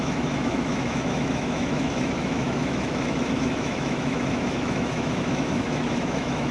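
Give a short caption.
Tour coach's diesel engine idling with a steady low hum.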